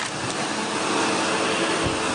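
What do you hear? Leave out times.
Sebo Automatic X5 upright vacuum cleaner running steadily over carpet.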